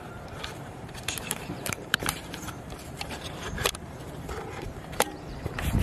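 Steady outdoor background noise with a scattering of short sharp clicks and crackles.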